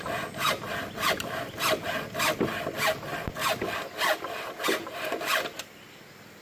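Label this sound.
sawing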